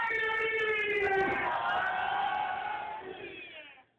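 Voices chanting together in long drawn-out notes that slide in pitch, fading out near the end.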